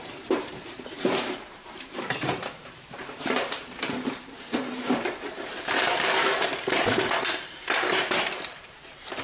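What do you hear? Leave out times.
Clicks and rattles of small diamond rotary-tool bits and their storage case being handled.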